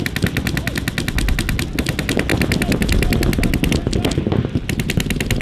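Paintball marker firing a rapid, even stream of shots, more than ten a second, with a short pause about four seconds in.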